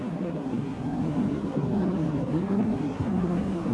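Steady low wind rumble on an action camera's microphone while riding a bicycle, with street traffic and road noise underneath.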